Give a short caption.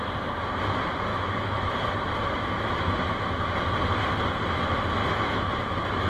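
Steady wind and road noise of a moving vehicle picked up by a dashcam's microphone, with a constant hum and whine, gradually getting a little louder.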